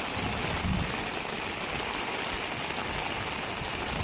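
Heavy rain pouring steadily.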